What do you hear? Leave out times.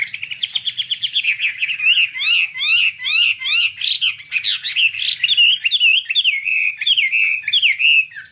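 Chinese hwamei singing: a long, loud run of fast, varied whistled phrases and trills.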